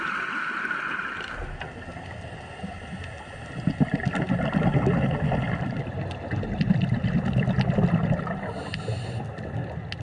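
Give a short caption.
Underwater sound of a scuba diver breathing through a regulator.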